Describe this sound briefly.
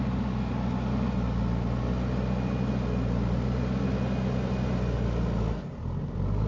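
JCB backhoe loader's diesel engine working under load as it pushes and levels dirt with its front bucket, the engine note dropping and rising a few times.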